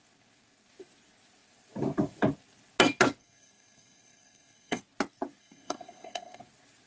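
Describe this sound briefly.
A metal slotted spoon clanking and scraping against a saucepan and a frying pan in three short bursts, over a faint sizzle of gnocchi frying in the pan.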